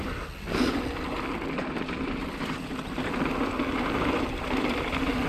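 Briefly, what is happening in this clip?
Hardtail mountain bike riding fast down a dirt trail: continuous tyre and riding noise with wind on the action-camera microphone. A steady low buzz runs under it and drops out briefly a few times.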